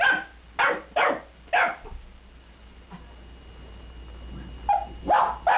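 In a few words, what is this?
dog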